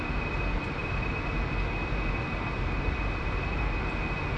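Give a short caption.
Commercial kitchen ventilation running: a steady rushing noise with a constant thin high whine, and a few faint clicks of utensils.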